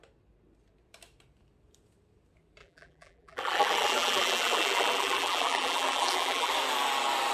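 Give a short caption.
Small electric drive motor and gears of a 1/32 radio-control Isuzu Erga model bus whining as it drives across a hard floor.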